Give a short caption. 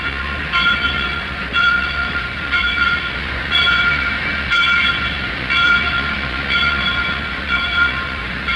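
A train at work in a railyard.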